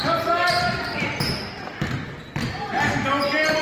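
A basketball dribbled on a hardwood gym floor, the bounces ringing in a large gym, amid players' and spectators' voices.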